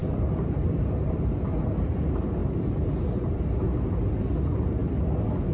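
Steady low rumble of a long metro escalator running, heard while riding on it.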